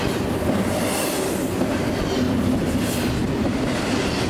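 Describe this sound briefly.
CSX intermodal freight train's container cars rolling past at close range.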